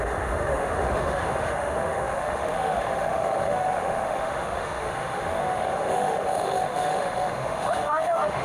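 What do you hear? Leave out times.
Several small motorcycles running steadily together at low speed, with a rumbling wash of wind on the microphone.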